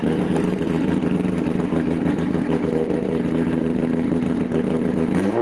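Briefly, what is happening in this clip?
Toyota Supra's straight-six engine running at a steady raised speed behind the exhaust.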